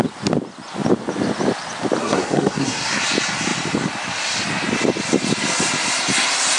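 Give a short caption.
Engine and propeller of a radio-control aerobatic model airplane in flight.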